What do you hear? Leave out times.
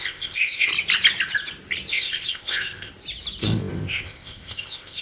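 A flock of young mixed-breed chicks peeping constantly, many short, high, downward-sliding peeps overlapping one another.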